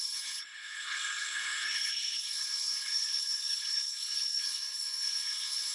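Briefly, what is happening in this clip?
Small bench grinder with a diamond wheel running while the brazed carbide tip of a lathe parting tool is ground against it: a steady motor hum under a loud high grinding hiss. The hiss breaks off for short moments several times as the tool is lifted off and set back on the wheel.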